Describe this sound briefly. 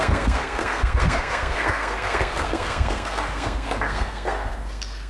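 Audience applauding.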